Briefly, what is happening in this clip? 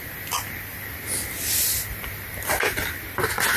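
Clear plastic blister packaging and a glue tube being handled: a few separate clicks.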